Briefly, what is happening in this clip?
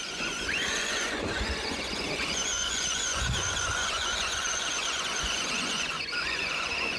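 High-pitched electric motor and drivetrain whine of a scale RC 4x4 truck, wavering up and down as its tyres spin in wet snow.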